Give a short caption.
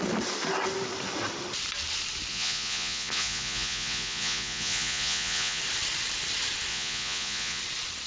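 Sliced shallots and green chillies sizzling as they fry in a large earthen pot over a wood fire, stirred with a wooden spoon.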